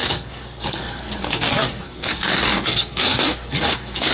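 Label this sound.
blanket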